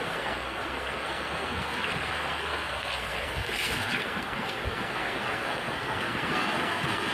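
A steady rushing noise with no pitch to it, holding an even level, with a faint tap about four and a half seconds in.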